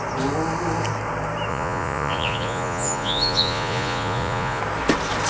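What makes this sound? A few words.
pheasant wings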